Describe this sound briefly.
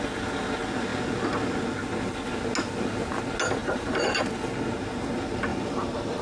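Blowtorch flame burning steadily while it heats steel studding clamped in a vice to red heat for bending.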